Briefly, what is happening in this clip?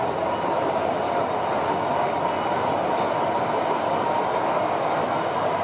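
The Perce-Neige funicular running fast down its tunnel, heard from inside the car: a steady rush and rumble of wheels on rail.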